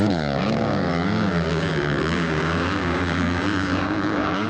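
Motocross dirt bike engines racing, the pitch sweeping up and down as riders work the throttle and shift gears, with a sharp rev-up at the start.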